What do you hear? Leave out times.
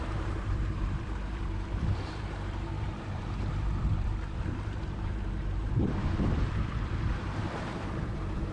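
Boat's 100 hp outboard motor running steadily at trolling speed, with wind noise on the microphone and the rush of water against the hull.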